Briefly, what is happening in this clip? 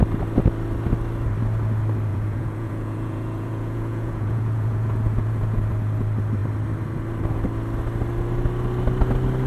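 Suzuki GS motorcycle engine running under way.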